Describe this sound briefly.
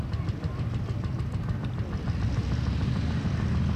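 Bell UH-1D Huey helicopter running on the ground, its turboshaft engine and two-blade main rotor giving a steady noise with a fast, even low beat.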